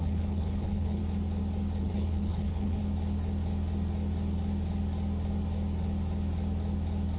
A sound of a faulty water pumper operating, recorded in a bathroom of a rented apartment. Equalized a bit in an attempt to decrease the background noise level.